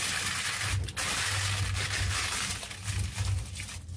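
Aluminium foil crinkling and crackling as hands press and fold it down over an ice-cream mould to seal it. A few sharper crackles stand out, and the sound dies away near the end.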